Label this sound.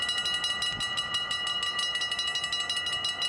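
crossing bell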